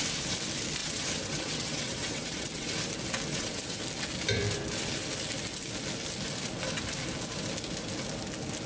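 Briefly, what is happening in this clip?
Dumplings pan-frying in a nonstick frying pan, a steady crackling sizzle.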